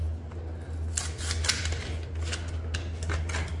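Packaging of a new set of brake pads being opened by hand: a run of short crackling clicks, heaviest from about a second in and again in the second half, over a steady low hum.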